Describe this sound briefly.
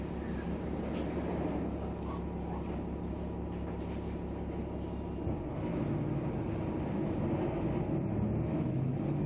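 A vehicle running.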